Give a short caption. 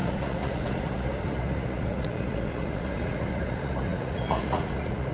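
Boat engine running steadily, an even low drone.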